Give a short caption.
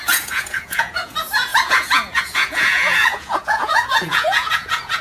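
Domestic cat making a rapid, irregular run of short clucking chirps and squeaks, open-mouthed, with a few sharp clicks.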